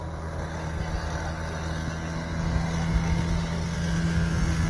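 Baby go-kart's small engine running at a steady pitch from across the track, getting gradually louder.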